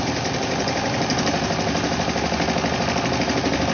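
Cyldon 13-2 toy steam engine with a semi-rotative valve running steadily on live steam, a rapid, even beat of exhaust and moving parts. It is running smoothly now that the early priming has stopped.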